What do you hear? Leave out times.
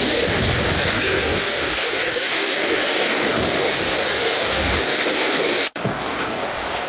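River water rushing through small class 1–2 rapids, a steady noisy hiss with uneven low buffeting of wind on the microphone.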